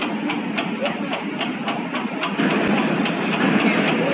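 CIL-QQ-285 automatic cigarette rolling paper folding machine running, with a steady clatter at about three strokes a second. A louder hiss joins about two and a half seconds in.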